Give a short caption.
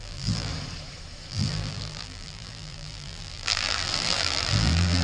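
Subaru four-wheel-drive engines working off-road. First an engine revs up and down in bursts as the car pushes through muddy holes.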